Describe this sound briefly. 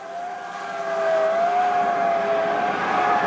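Pierce Enforcer fire engine driving away with its siren sounding: a held, slightly wavering wail that sinks slowly in pitch, over the noise of the truck on the wet road.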